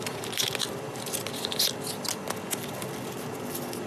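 Close handling of a small cardboard box and a small round container: a few sharp clicks and light rustles of cardboard and packaging, busiest in the first three seconds and then thinning out.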